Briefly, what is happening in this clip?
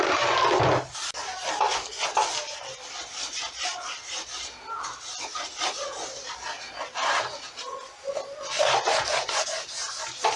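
Brushing and rubbing on a guitar amplifier's textured vinyl covering and grille as its cabinet is cleaned.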